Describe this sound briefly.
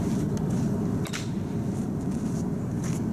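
Fastpitch softball practice: a few sharp pops of a pitched softball smacking into a catcher's mitt.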